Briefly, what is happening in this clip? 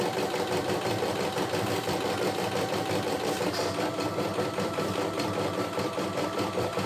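CNY E960 computerized embroidery machine stitching a design.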